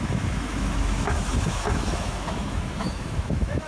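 Low steady rumble of a vehicle engine and street traffic, with indistinct nearby voices and two short clicks in the middle.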